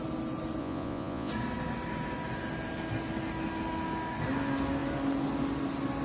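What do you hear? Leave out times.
1985 Netstal plastic injection moulding machine running.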